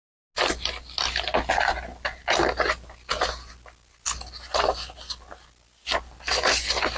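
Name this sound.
banknotes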